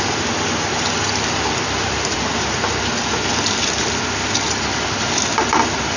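A pot of salted water at a rolling boil, a steady bubbling hiss, ready for the soaked rice to go in. Two short knocks come near the end.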